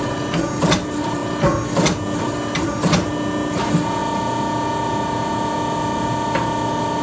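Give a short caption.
Hydraulic forging press running while it punches the eye in a hot steel axe billet: a steady machine hum with a higher tone that comes and goes, and scattered clicks and knocks of steel on steel.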